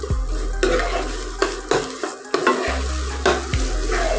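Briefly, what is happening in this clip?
Thick vegetable paste sizzling in hot oil in a non-stick frying pan while a metal spoon stirs and scrapes it, with frequent irregular clicks of the spoon against the pan.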